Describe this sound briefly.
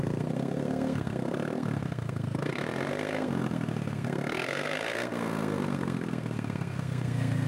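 Honda PCX150 scooter's single-cylinder four-stroke engine through a LeoVince GP-Corsa full exhaust, catching and idling.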